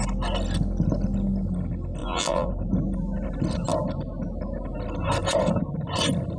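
Kitchen knife cutting through peeled baby potatoes on a wooden cutting board, the blade knocking on the board at each cut: about eight sharp knocks at uneven intervals.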